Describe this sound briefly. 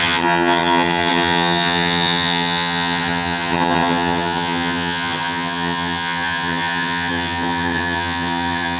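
Steam locomotive venting steam from its cylinder drain cocks.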